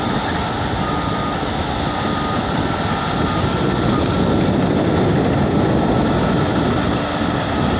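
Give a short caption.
Combine harvester working a field.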